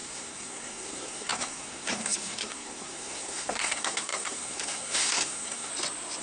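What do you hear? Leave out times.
Bamboo poles and split bamboo slats clacking and knocking together in irregular sharp knocks as they are handled and laid into a lattice. A steady high-pitched tone runs underneath.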